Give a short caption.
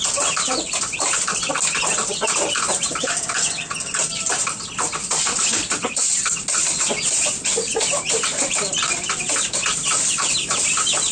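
Chickens clucking and chicks peeping.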